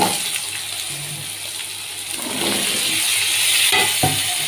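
Raw potato cubes tipped into a kadai of hot masala, which fries with a sizzle that builds through the middle. There is a click near the start and two sharp knocks near the end as potatoes and the bowl strike the pan.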